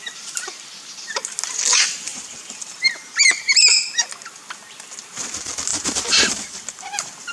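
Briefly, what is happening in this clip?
Mixed Australian backyard birds at a feeder.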